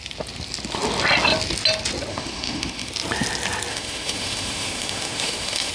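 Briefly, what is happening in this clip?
Corn fritters sizzling steadily in shallow oil in a skillet.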